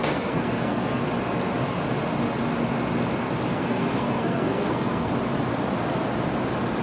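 Steady noise of a Shinkansen train standing at a station platform, with a faint low hum that comes and goes.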